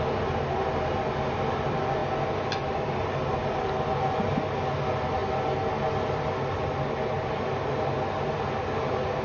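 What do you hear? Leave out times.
A steady mechanical drone with several held tones in it, running evenly throughout.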